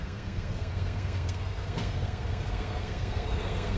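Steady low hum of a running motor-vehicle engine, with two faint clicks near the middle.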